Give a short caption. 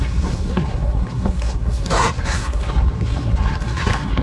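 Water splashing and sloshing against a stand-up paddleboard.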